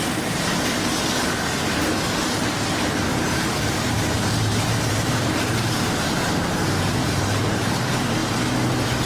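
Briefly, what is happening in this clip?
Water buffalo being hand-milked: streams of milk squirting steadily into a steel bucket, a continuous hiss.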